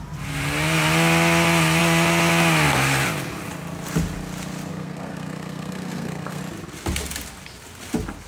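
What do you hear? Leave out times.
Chainsaw idling.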